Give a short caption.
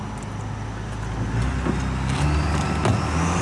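A boat engine idling.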